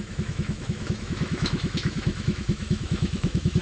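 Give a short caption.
A small engine putters at a low, even rhythm.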